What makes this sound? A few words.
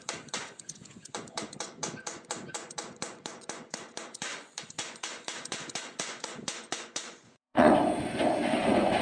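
hammer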